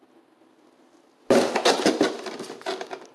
snd box smash stuck
Sound of a box being smashed into